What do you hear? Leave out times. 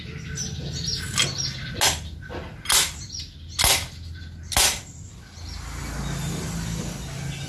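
Electric angle grinder with a sanding disc running against a steel blade.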